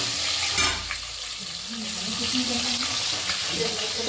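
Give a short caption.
Peeled boiled eggs sizzling as they fry in hot oil in a steel pot.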